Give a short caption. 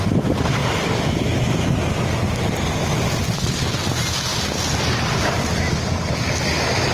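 Small waves breaking and washing up a coarse-sand beach.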